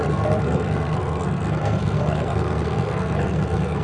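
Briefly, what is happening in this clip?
Demolition derby car engines idling with a steady low rumble, under crowd chatter.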